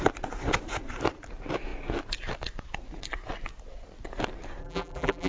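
Powdered shaved ice coated in purple sweet-potato powder being bitten and crunched, with a metal spoon scraping and scooping it from a plastic box; a dense run of sharp, irregular crunches, several a second.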